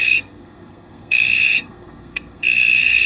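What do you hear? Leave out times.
The built-in circuit sensor of a Skil 4V rechargeable screwdriver sounds its high-pitched alert tone as it is held to a wall outlet.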